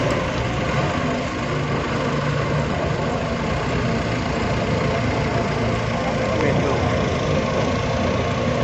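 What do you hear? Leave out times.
Forklift engine running steadily as it carries stacked lightweight concrete blocks, with a road roller's engine working alongside.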